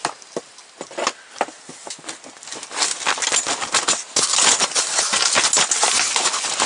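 Scattered knocks and rustling as a person moves about and shifts a metal-framed folding chair. The clatter and rustle get busier about halfway through.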